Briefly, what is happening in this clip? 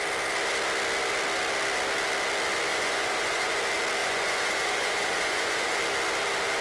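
Paramotor engine and propeller running steadily in flight, very loud and close, holding one constant pitch with no change in throttle.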